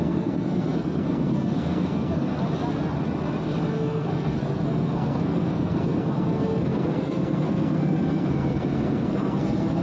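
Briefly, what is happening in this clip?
Motorboat engine running steadily under way, a continuous drone mixed with the rush of water along the hull.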